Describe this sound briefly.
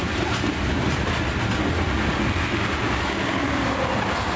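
Covered hopper cars of a freight train rolling past close by: steady, unbroken noise of steel wheels running on the rails.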